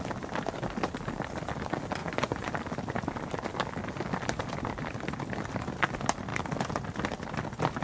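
Hooves of a few cattle walking on tarmac: irregular sharp clops, several a second, with a couple of louder strikes in the second half.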